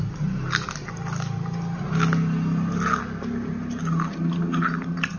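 A person chewing and biting crunchy food close to the microphone, eating rice and fried crackers by hand: scattered crisp crunches over mouth noises, with a low steady hum underneath through the middle.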